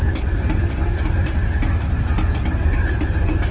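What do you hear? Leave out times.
Tamar-class lifeboat's twin Caterpillar C18 diesel engines running steadily at low power, a constant low rumble, while her propellers churn the water at the stern to hold her against the pontoon.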